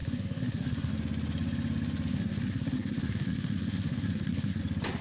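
A 125cc single-cylinder gas engine of a mini jeep golf cart idling steadily with a fast, even pulse. A sharp click comes about five seconds in, after which the engine sound is slightly quieter.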